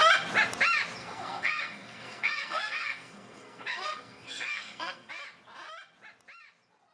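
Parrots squawking over and over: short calls that rise and fall in pitch, about one or two a second, fading away and stopping about six and a half seconds in.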